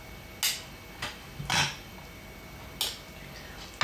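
Metal fork and spoon clicking against a dish four times at uneven intervals while food is scooped, one click with a softer thump under it.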